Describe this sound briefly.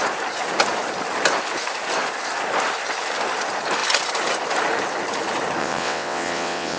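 Mongoose Tyax mountain bike rolling over a sandy dirt forest track: steady tyre noise with the bike rattling and many sharp clicks and knocks over the bumps.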